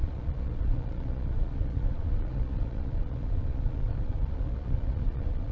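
Steady low rumble of running machinery in the background, with a few faint ticks as the brass actuator head is screwed onto the valve.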